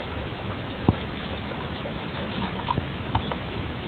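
A dog picking berries off a bush with its mouth and chewing them: faint scattered mouth clicks and rustling of leaves, with a sharper click about a second in.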